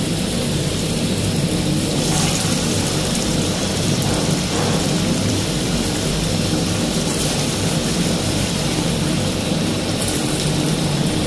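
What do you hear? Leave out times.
Green-banana kofta balls deep-frying in hot oil in an aluminium kadai: a steady sizzle and bubbling.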